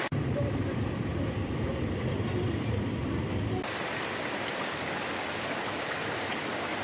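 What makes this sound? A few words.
rain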